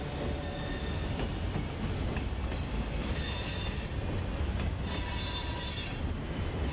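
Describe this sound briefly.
Freight cars rolling past on a wooden trestle, wheels clicking over the rail joints and squealing in several short high-pitched spells.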